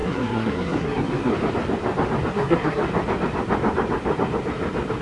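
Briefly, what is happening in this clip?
Steam locomotive's rapid exhaust beats, gradually fading as the train draws away.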